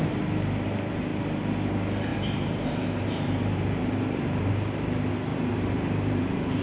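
Steady low mechanical hum, like a motor or engine running in the background, with a strong low drone that swells and eases slightly.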